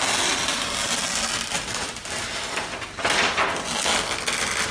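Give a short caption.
A large flip-chart paper sheet being torn from the top of the pad and handled: paper tearing, rustling and crackling in several spells.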